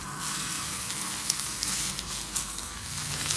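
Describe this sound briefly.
Steak sizzling as it sears, a dense hiss with crackling pops.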